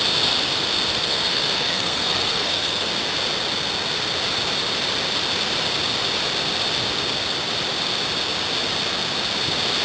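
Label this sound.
surf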